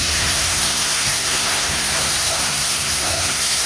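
Steady city street noise: a constant even hiss over a low rumble, with faint snatches of distant voices.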